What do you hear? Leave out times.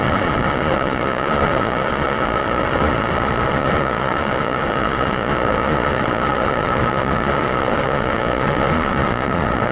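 Honda CBR954RR Fireblade inline-four sport bike running at a steady motorway cruise, its engine mixed with wind rushing over the microphone. A constant high tone runs through the steady noise.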